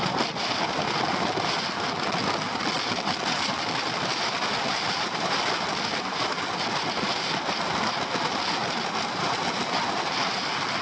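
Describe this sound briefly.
Wind and road rush on a motorcycle-mounted camera at riding speed, with a Honda Pan-European ST1100's V4 engine running faintly underneath.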